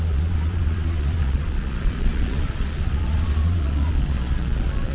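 Heavy rain falling in a continuous hiss, over a steady low rumble.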